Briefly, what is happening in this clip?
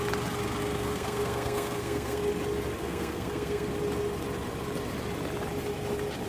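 The Mitsubishi ASX's 2.0-litre 4B11 MIVEC inline-four idling steadily, heard from outside the car.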